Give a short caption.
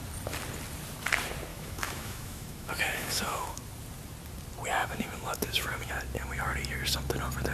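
Footsteps and scattered small knocks on a rubble-strewn floor.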